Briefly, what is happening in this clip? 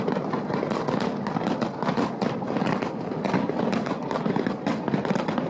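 Fireworks going off overhead in a dense, continuous barrage.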